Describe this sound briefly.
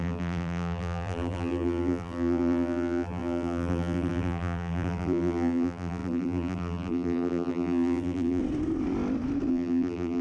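Off-road race motorcycle engine being ridden hard.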